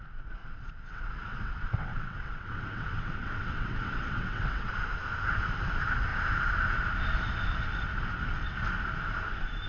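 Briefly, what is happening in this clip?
Sliding down a packed, groomed ski slope: snow hissing and scraping under the rider, with wind on the camera's microphone and a low rumble.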